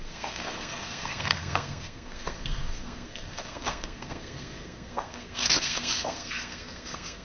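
Large paper pages of a paperback colouring book being turned and handled, rustling and sliding against each other in irregular strokes, the loudest rustle about five and a half seconds in. A soft low bump comes around two and a half seconds in.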